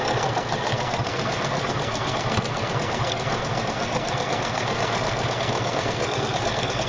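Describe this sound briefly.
Juki HZL-NX7 computerised sewing machine running steadily at speed, stitching an automatic keyhole buttonhole through curtain fabric with its buttonhole foot.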